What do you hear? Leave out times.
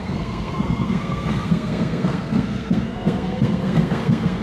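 New York City Subway R160B Siemens train accelerating along an underground platform. The propulsion whine rises steadily in pitch and grows louder over the rumble of steel wheels on rail.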